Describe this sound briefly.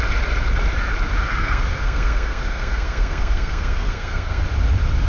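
River rapids rushing around a kayak, heard as a steady wash of water noise over a constant low rumble.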